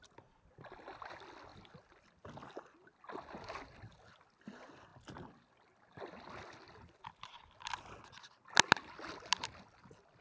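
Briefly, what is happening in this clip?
Oar strokes from rowing an inflatable boat.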